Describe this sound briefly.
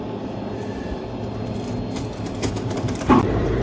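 Steady machinery hum with a run of sharp clicks and creaks.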